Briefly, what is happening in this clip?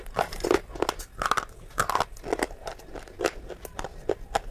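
Close-miked crunching and chewing of red slate pencils: a person bites off pieces and chews them, a dense run of sharp, crackling crunches.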